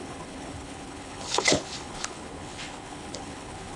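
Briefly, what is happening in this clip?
Rough collie puppy's paws pattering and scuffling on a wooden floor and rug.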